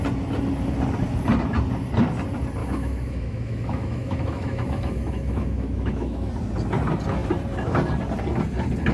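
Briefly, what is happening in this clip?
JCB excavator's diesel engine running steadily under load with a constant hum, while the bucket scrapes and shoves soil and rock over the slope edge.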